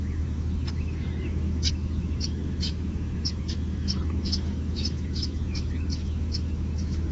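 Small bird chirping: short, high chirps repeating irregularly, roughly two a second, over a steady low hum.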